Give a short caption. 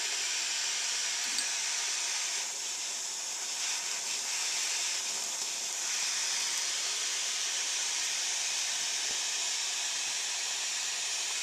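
Handheld propane torch on a propane cylinder burning with a steady hiss, its flame heating a lug and wire for soldering.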